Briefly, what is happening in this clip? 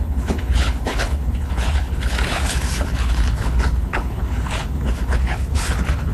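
Thick liquid being poured from a plastic measuring bucket into a wooden form: soft, irregular clicks and crackles of the bucket being handled and the pour landing, over a low steady rumble.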